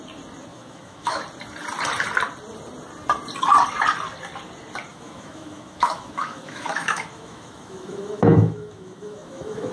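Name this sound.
pouring liquid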